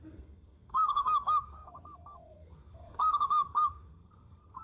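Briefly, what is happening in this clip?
Zebra dove (perkutut) cooing over and over.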